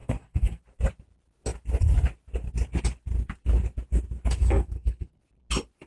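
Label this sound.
handling noise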